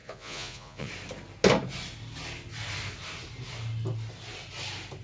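Rubbing and handling noise as parts are moved about on a wooden workbench, with one sharp knock a little under one and a half seconds in.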